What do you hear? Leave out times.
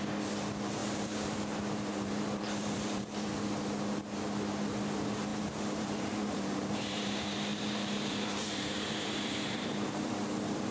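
Steady mechanical drone from running machinery, a constant low hum under a noisy rush.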